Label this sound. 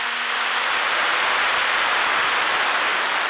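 wind noise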